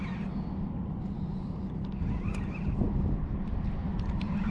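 Steady low hum of anchored cargo ships running their engines, with a few faint clicks.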